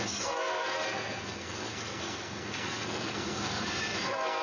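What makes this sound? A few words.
freight train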